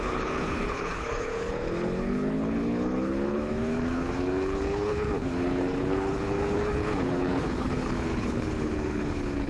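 Aprilia Tuono V4 Factory's V4 engine accelerating through the gears. The pitch climbs from about one and a half seconds in and drops with an upshift about five seconds in. It climbs again and drops with a second upshift about two seconds later, then eases slowly as the revs fall.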